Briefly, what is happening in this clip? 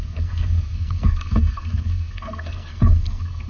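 Kayak being paddled: splashes from the paddle strokes and irregular knocks against the hull.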